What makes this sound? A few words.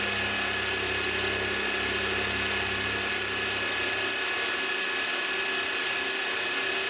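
milling machine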